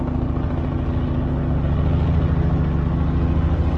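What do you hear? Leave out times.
Helicopter in flight.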